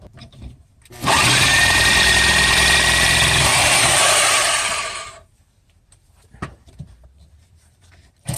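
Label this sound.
drill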